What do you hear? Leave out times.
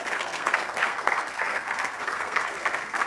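Audience applauding.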